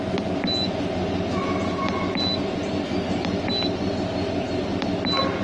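Buttons on a portable 12 V refrigerator's control panel pressed four times, about every second and a half, each press a double click followed by a short high beep, as the cooling mode is changed from eco to max.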